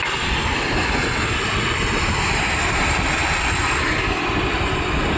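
Steady rushing machine noise from rail-welding equipment working on the track, with one sharp metallic clink just after the start.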